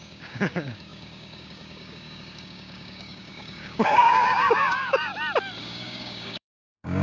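Small moped engine running faintly, then about four seconds in a sudden loud crash as the moped tips over, followed by a string of loud cries from onlookers. Near the end the sound cuts out briefly and a louder engine starts.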